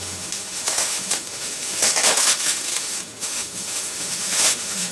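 Plastic bubble wrap crinkling and crackling as it is pulled and unfolded by hand, on and off, loudest about two seconds in.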